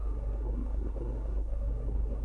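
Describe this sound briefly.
Steady low rumble with no breaks or distinct events.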